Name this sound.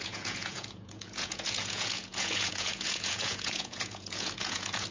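foil wrapper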